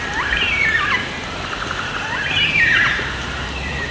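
Small birds calling: a phrase of whistled notes sliding up and down in the first second, then a quick rattling chatter and another sliding whistled phrase around two to three seconds in, over a faint low background rumble.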